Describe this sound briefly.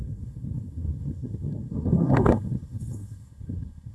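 Wind buffeting the phone's microphone in gusts.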